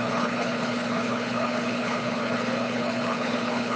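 Reef aquarium's pumps running: a quiet, steady low hum with an even hiss.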